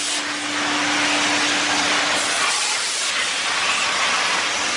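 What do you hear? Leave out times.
Haas wafer baking line running: a steady, even machine noise with a faint steady hum.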